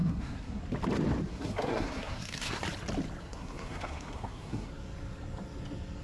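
Jon boat being shoved across shallow river rocks: the hull scrapes on the rocks and the water sloshes, in a few irregular bursts a second or two in, then quieter.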